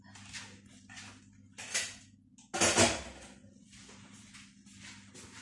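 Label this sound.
pressure cooker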